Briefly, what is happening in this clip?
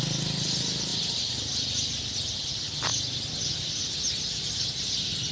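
A flock of sparrows chirping together in a tree at dusk, a dense continuous twittering.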